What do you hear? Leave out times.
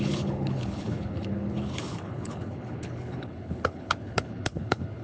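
Scattered clicks and taps of metal saw parts being handled while an old electric saw is taken apart.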